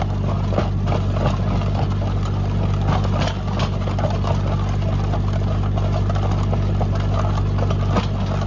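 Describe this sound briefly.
Tractor engine running steadily under load, driving a PTO post-hole auger that bores into rocky ground. Rocks crackle and scrape against the auger flighting throughout.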